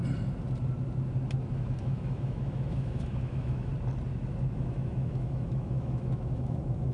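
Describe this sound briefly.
Car driving along a town road, heard from inside the cabin: a steady low engine drone over tyre and road rumble.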